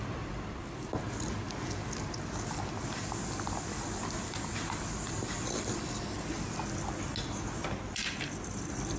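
A wooden spoon scraping fried cashews and raisins in ghee out of a pan into a clay pot of rice porridge, then stirring them through the thick porridge. Several sharp taps of the spoon against the pan and pot stand out, the loudest about a second in and again about eight seconds in.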